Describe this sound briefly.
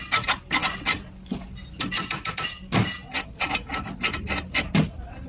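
Flat steel pick scraping and clicking against the input-shaft end of a Suzuki Ravi steering box, in quick, irregular strokes of metal on metal.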